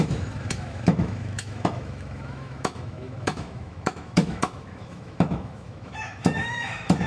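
A butcher's cleaver chopping goat meat on a wooden log block: about a dozen sharp, irregular knocks, one to two a second. Near the end a long, drawn-out call rises over the chopping.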